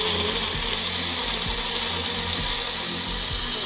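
Countertop blender running steadily, blending apple pieces, almonds and walnuts with almond milk.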